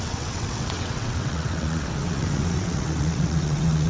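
Steady low rumble of road traffic, with a low hum that comes in and grows louder about one and a half seconds in.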